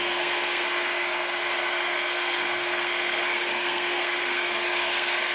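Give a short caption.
Hair dryer blowing at a steady speed, a rush of air with a steady motor hum beneath it, pushing wet acrylic pour paint across small tiles to spread it and open up cells.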